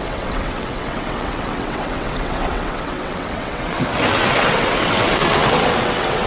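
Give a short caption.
Small waves breaking around a rock and washing up a sandy beach, the surf swelling several times, with a low, uneven rumble underneath.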